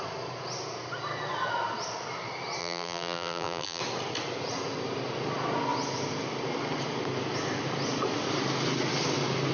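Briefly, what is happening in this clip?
Forest ambience.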